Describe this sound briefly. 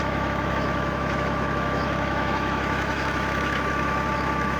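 Ghazi tractor's diesel engine running steadily, turning a flat belt and pulley that drive a tubewell pump shaft.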